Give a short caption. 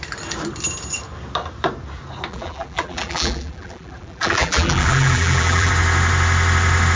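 Keys jangling and clicking in the ignition.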